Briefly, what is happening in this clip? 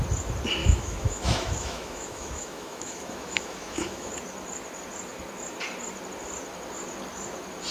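An insect trills steadily in a fast, even, high-pitched pulse.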